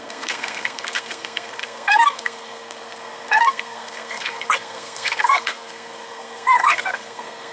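Small clicks and rattles of hand tools working a speaker's crossover board and plastic terminal cup, broken by four short, loud chirping squeaks with a wavering pitch. A steady hum runs underneath.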